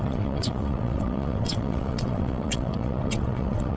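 Steady low rumble of a car's cabin noise, with a few short, sharp clicks over it.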